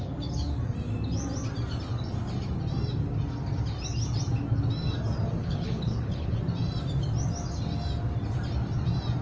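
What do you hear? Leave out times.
Red siskins chirping in a cage, a run of many short, quick high calls over a steady low hum.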